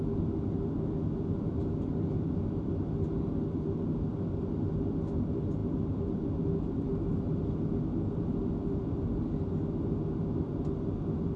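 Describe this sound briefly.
Boeing 737-500's CFM56 turbofan engines idling during taxi, heard from inside the cabin as a steady, unchanging hum with a low drone.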